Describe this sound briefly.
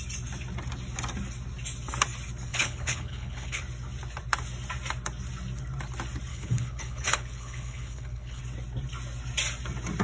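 Scattered light clicks and taps of hands working on a printer-scanner over a steady low hum.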